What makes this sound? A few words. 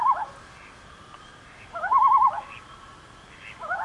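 loon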